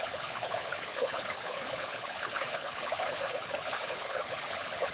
Soundscapes > Nature
Stream in Forest water closeup
Small Stream in a Forest
Liquid, Stream, Water